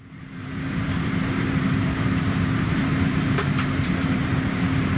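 Steady cabin noise inside a Boeing 787-9 airliner parked at the gate before pushback: a constant hum with one steady low tone over a low rumble. It fades in over the first second, and a few faint clicks come about three and a half to four seconds in.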